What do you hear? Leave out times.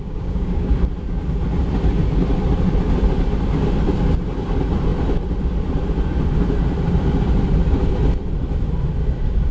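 Freight cars of a mixed manifest train, tank cars and boxcars, rolling past steadily on the rails. The wheel noise is mostly low-pitched and keeps up evenly throughout.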